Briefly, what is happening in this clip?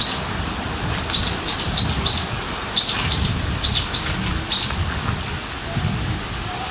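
Small bird calling with short, sharp chirps, each dropping in pitch, given singly and in quick runs of three or four, over a low rumble.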